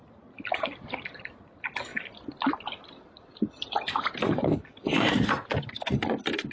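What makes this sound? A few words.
fish splashing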